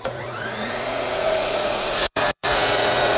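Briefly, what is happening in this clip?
Bosch GCM12SD 12-inch glide miter saw motor spinning up.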